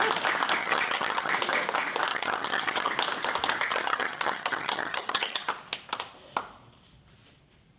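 Audience applauding, the clapping thinning out and stopping about six and a half seconds in.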